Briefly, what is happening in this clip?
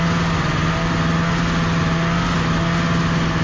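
1974 Arctic Cat Cheetah 340's Kawasaki two-stroke engine running under way through snow.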